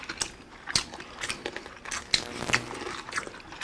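Close-up crunching and chewing of crispy bagnet (deep-fried pork belly), a series of irregular sharp crackles as the crackling skin is bitten through. The crunch shows the skin has stayed crispy even though the food arrived a while earlier.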